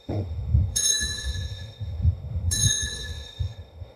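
Altar bell rung twice at the elevation of the consecrated host, the rings about a second and three-quarters apart, each a high, clear ring that fades slowly.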